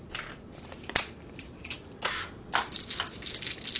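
Crinkly plastic wrapper of a mini figure being handled and torn open by hand: irregular crackling and rustling, with a sharp click about a second in.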